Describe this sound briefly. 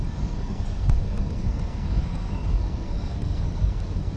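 Uneven low outdoor rumble of wind and city background noise on the microphone of a falcon nest camera on a high-rise ledge.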